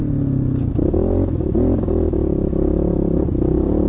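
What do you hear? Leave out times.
Raptor 300R dirt bike's engine running under load on a rocky trail, its revs rising and falling, with the bike clattering over loose stones.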